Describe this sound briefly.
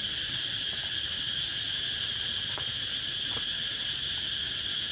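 Steady high-pitched insect chorus that does not let up, with a few faint low sounds beneath it.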